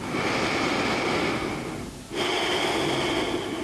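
A woman's slow, deep breathing picked up close by a clip-on microphone: two long breaths of about two seconds each, with a short pause between them.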